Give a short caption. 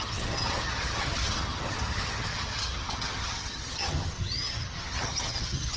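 1/8-scale electric on-road RC cars running on the circuit: high-pitched motor whines rise and fall as the cars accelerate and pass, over a steady hiss.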